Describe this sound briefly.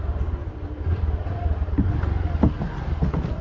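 Motorcycle engine running at low speed, a steady low pulse.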